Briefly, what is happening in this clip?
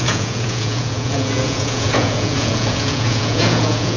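Kitchen noise at a döner grill: a steady low hum and hiss with food sizzling, broken by scattered clicks and clatter of metal utensils and pans.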